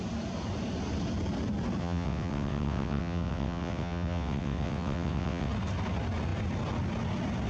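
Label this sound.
jet airliner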